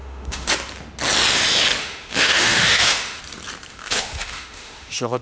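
Vinyl wrap film being sliced by the filament of a knifeless cutting tape as the thread is pulled up through it: two tearing, zipping strokes each under a second long, after a single click.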